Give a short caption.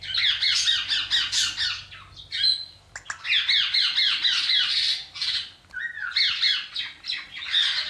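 Pet parrots, an Indian ringneck and an African grey, chattering and squawking in quick bursts with rapid trilled runs of notes, the sounds of the ringneck greeting the grey.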